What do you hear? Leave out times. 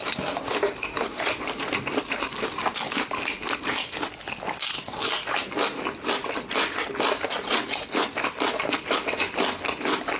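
Close-miked chewing and lip-smacking of braised pig's trotter (jokbal) meat and fatty skin: a dense, irregular run of smacks and clicks.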